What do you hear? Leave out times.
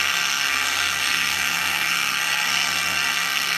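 TIG welding arc buzzing steadily.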